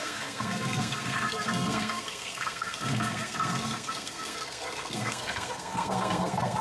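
A toilet flushing: water running steadily through the bowl, falling off near the end.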